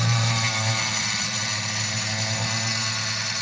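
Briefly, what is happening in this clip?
Angle grinder with a diamond blade cutting fibre-cement (Hardie) concrete board: a loud, steady motor whine with a hiss from the blade.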